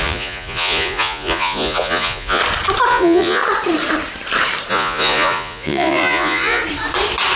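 Irregular sharp, hollow knocks of balls struck with a wooden bat and landing on the concrete court, several in a row, with children's voices calling in between.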